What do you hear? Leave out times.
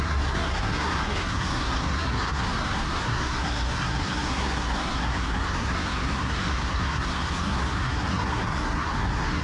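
Alstom Citadis 302 electric tram running along the track close by.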